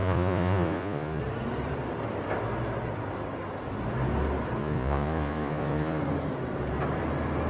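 Diesel engine of a low-profile underground front-end loader running in a salt mine, a steady low hum that drops to a lower, rougher rumble about a second in, with a few faint knocks.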